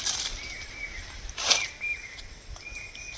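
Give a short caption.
Dry fallen leaves rustling and crunching as hands and feet move through the leaf litter while mushrooms are picked from the forest floor, with a few louder bursts of rustling.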